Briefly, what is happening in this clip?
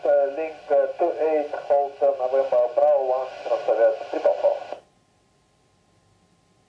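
Air traffic control radio chatter: voices over a narrow, hissy radio channel in three transmissions, each keying on and cutting off abruptly.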